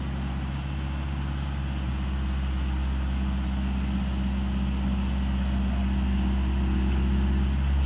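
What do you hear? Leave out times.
Skid steer loader's diesel engine running steadily at a constant speed, with a few short sharp knocks.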